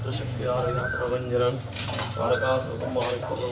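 Small metal clinks of brass puja vessels and utensils being handled, over a steady low hum with voices in the background.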